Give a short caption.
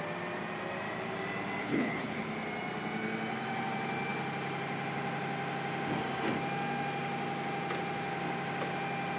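Heil Retriever garbage truck idling with a steady whine.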